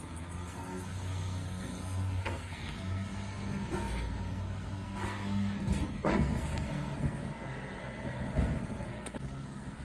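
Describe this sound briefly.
Electric trailer winch running in spells with a low, steady hum as it pulls a Jeep up onto a flatbed car trailer, heard from inside the Jeep's cabin.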